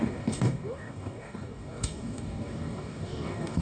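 Sharp wooden knocks of reenactment weapons striking wooden round shields in staged Viking sword-and-spear combat: a few close together in the first second, one about two seconds in and another near the end, over a murmur of voices.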